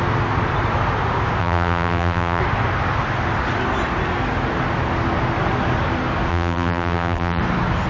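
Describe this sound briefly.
Steady outdoor background rumble and hiss with a low hum running under it.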